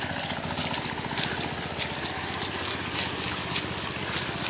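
A small engine running steadily, an even low putter with no change in speed.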